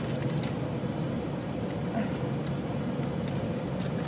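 Steady hum of a parked car idling, heard from inside the cabin, with a faint steady tone running through it and a few light paper rustles from a receipt being handled.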